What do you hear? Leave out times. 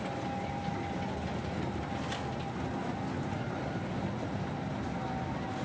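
Carnival ride machinery running.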